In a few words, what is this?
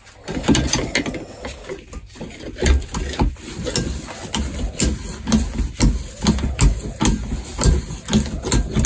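screwdriver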